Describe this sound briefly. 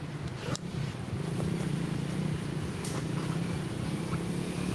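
Low, steady hum of a motor vehicle engine running.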